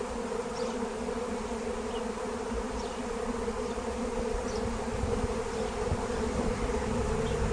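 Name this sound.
bee swarm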